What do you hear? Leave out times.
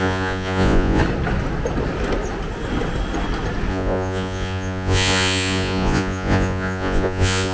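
Assembly-line machinery running steadily, with light clicks of small parts being handled.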